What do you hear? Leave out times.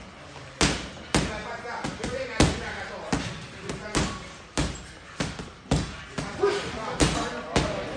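Boxing gloves punching a hanging heavy bag: sharp, irregular thuds in quick combinations of two to four blows, with short pauses between them.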